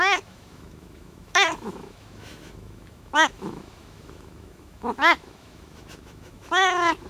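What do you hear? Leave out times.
Black-and-white domestic cat meowing repeatedly.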